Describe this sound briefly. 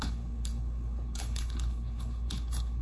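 Plastic Snap Circuits parts clicking and tapping as pieces are unsnapped and snapped onto the grid base: irregular sharp clicks.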